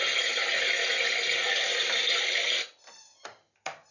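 Water running steadily, rinsing shampoo out of a toy's fur. It shuts off abruptly about three seconds in, followed by a few light knocks.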